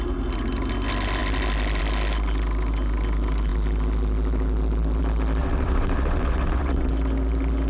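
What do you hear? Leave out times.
Motorcycle engine running at low speed as the bike filters between lanes of queued traffic, over a steady low rumble.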